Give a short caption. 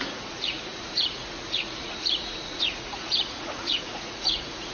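Greylag goose goslings peeping faintly.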